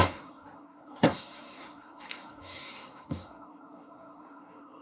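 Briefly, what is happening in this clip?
Things being put down and handled on a plastic cutting mat: four sharp knocks.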